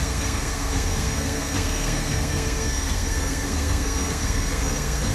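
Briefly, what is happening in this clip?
RC helicopter heard from on board: the electric motor of a T-REX 500 running under a UH-60 Black Hawk scale body, giving a steady high whine over a loud rumble of rotor wash and wind.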